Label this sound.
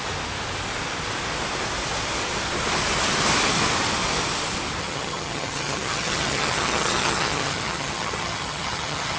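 sea water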